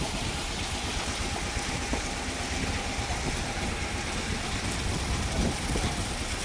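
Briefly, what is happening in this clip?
Wind rumbling on the microphone over a steady faint hum.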